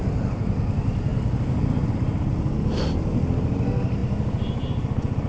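Royal Enfield Classic 350's single-cylinder engine running steadily under way, a fast even low pulse, with one short sharp click about three seconds in.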